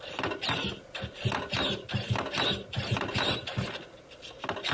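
RC crawler's 9imod 60 kg steering servo working in short irregular bursts, about three a second, as the front wheels are turned hard against a rock under light throttle, with the tyres and chassis clicking and scraping on the stone as the vehicle shifts.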